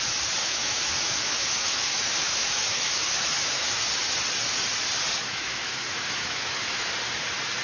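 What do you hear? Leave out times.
Ship's water cannons spraying.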